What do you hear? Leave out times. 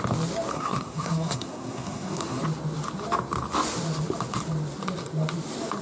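Small knife cutting black licorice on a plastic cutting board: irregular light clicks and taps of the blade and the pieces against the board.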